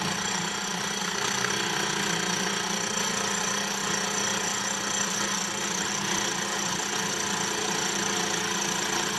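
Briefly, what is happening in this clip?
A small metal lathe runs steadily as it faces a sector arm held on the faceplate.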